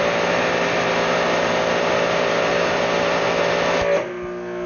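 Ryobi 2700 psi electric pressure washer running at full pressure with the trigger held, spraying through its 40-degree nozzle at about 2,500 psi: a steady hiss with a high whine. About four seconds in the trigger is released and the spray cuts off, leaving the quieter steady hum of the unit.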